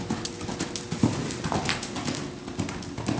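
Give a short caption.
Hoofbeats of a ridden pony moving across a sand arena floor.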